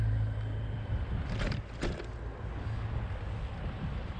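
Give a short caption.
A motor vehicle passing.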